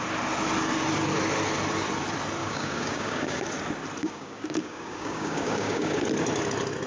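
A motor vehicle's engine running close by, growing louder about half a second in and again near the end, with two sharp knocks in the middle.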